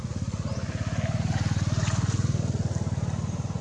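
A small engine running with a fast, even low pulse, swelling louder around the middle and easing off toward the end.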